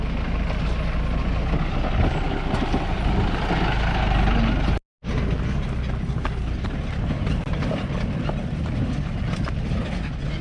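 4x4 vehicle engine running with a low rumble as it drives a rough off-road trail, with scattered knocks and rattles. The sound drops out for a split second just past halfway.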